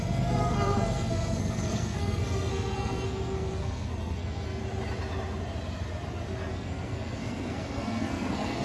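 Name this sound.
freight train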